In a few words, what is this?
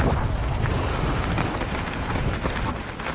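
wind noise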